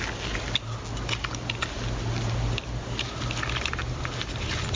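Light clicks and rustles of a 2003 Corvette Z06 six-speed shifter assembly, just lubricated, being picked up and worked by a gloved hand, over a steady low hum.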